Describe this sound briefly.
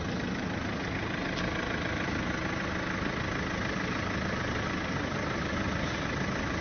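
Chevrolet Captiva's 2.0-litre four-cylinder turbo diesel idling steadily.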